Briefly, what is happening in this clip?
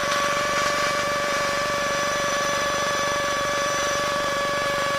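Challenger II ultralight's engine running at steady cruise power, heard as an even, unchanging whine; its cooling-fan belt has failed and the cylinder-head temperatures are up.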